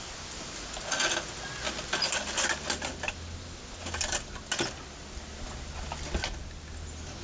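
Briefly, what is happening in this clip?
Scattered clicks and knocks of a hard plastic Robotech Battle Pod toy being handled and stood up on a wooden deck.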